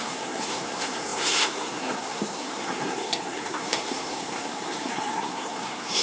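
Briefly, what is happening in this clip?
Batuk dough rings deep-frying in hot oil in a wok.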